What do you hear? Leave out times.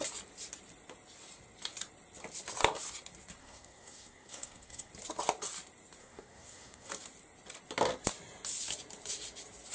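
Card and paper being handled on a tabletop while the backing strips are peeled off double-sided tape and a card layer is laid on and pressed down: scattered sharp taps, rustles and crackles.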